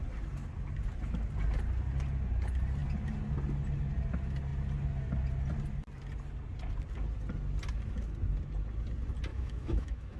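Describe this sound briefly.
Off-road 4x4 engine running steadily at low revs while crawling a rocky trail, with frequent sharp clicks and rattles from stones and loose gear.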